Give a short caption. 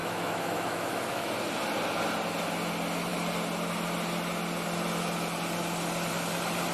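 Heavy diesel engine of a Caterpillar bulldozer running steadily while clearing snow.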